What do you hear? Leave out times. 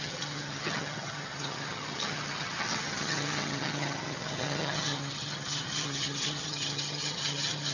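A metal ladle clinking sharply against a steel pot and plastic cups, over steady street traffic and background voices.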